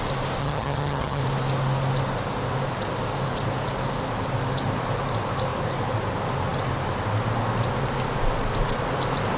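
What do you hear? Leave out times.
Outdoor ambience.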